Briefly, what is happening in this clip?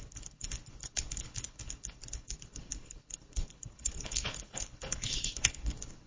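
Computer keyboard being typed on, a fast patter of key clicks.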